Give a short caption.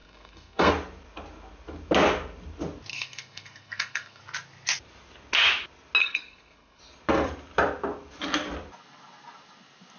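Steel parts being handled on a metal workbench.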